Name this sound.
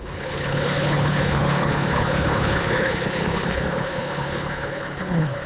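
vehicle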